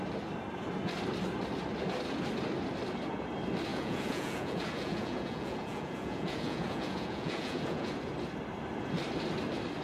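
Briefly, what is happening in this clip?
Freight train of open-top wagons rolling past at close range: a steady, loud noise of steel wheels on rails, broken by the clicks of wheels passing over rail joints.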